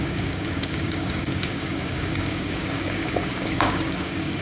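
Gram-flour batter fritters frying in hot oil in a pan: a faint steady sizzle with scattered tiny pops, and one sharper click about four seconds in.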